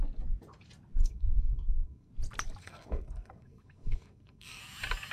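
A hooked small-eyed ray splashing at the surface beside the boat near the end, a rush of water noise lasting almost two seconds. Before it, a string of low bumps and a few sharp clicks as the rod and reel are worked.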